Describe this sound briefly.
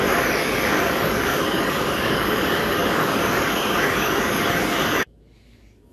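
Aerosol can of satin clear coat spraying.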